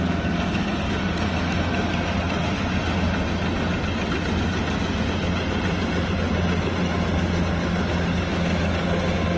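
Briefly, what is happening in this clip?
Kubota combine harvester running steadily: a low diesel engine drone with a dense mechanical clatter over it.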